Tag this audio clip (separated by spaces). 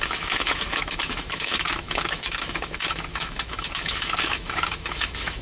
crumple field-recording paper